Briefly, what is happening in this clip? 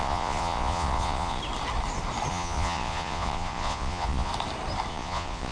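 Running footfalls of a Belgian Malinois–American Akita cross, its paws striking grass and earth in a fast rhythmic gait, picked up by an action camera strapped to the dog's back. Scattered short clicks and a steady low wind rumble on the microphone run through it.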